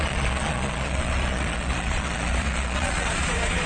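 Steady traffic noise, a low rumble of idling and slow-moving cars and scooters, with indistinct voices talking in the background.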